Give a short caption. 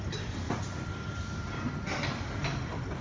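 Steady machine noise with a hiss from a working factory floor, with scattered clicks and taps from handling the hub motor stator and its wires.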